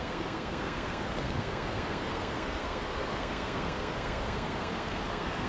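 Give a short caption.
Loud, steady rush of water pouring down a sloped concrete dam spillway into a muddy river, with gusts of wind thumping on the microphone.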